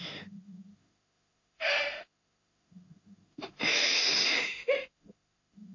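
A person breathing heavily in a few separate breathy gasps and exhales, the longest just before 4.5 seconds in, then a short sharp one.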